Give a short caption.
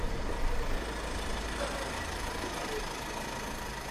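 A delivery truck's engine idling close by on a city street, a steady low rumble with a faint hum.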